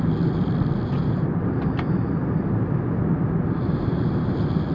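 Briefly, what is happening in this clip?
Steady drone of a plane's cabin.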